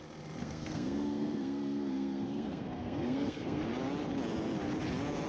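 Dirt bike engine revving under throttle as it is ridden: the revs climb about half a second in, hold, dip briefly near the middle and climb again, over a rough rushing noise.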